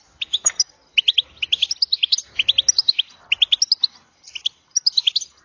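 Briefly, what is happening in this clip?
European goldfinch singing: long runs of quick, high twittering chirps.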